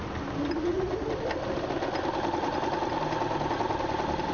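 Riccar 2200 computerised sewing machine sewing a zigzag stitch. Its motor whine rises as it speeds up over the first couple of seconds, then runs steady with the fast even chatter of the needle.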